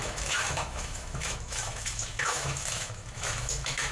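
A plastic supplement canister handled and turned over in the hands: short knocks and scrapes at uneven intervals, several bunched together near the end.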